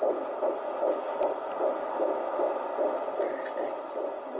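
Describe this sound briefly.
Fetal heartbeat picked up by a handheld fetal Doppler monitor.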